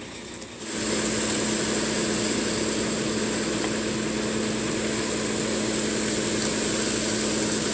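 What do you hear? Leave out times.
Concrete mixer truck's diesel engine running steadily as it turns the drum and discharges concrete down the chute.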